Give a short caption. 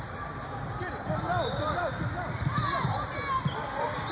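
Basketball game sounds in a large gym: a ball bouncing on the hardwood court amid the chatter of spectators and players.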